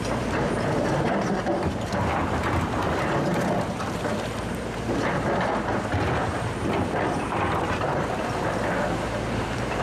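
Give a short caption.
Hitachi Zaxis 135US excavator's diesel engine running under load while its steel bucket digs into blasted rock, with rocks scraping, clattering and crunching against the bucket and the pile throughout.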